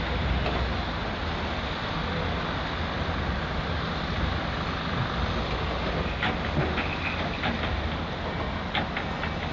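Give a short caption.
Heavy diesel earthmoving machinery running steadily, with scattered clanks and knocks over the engine noise.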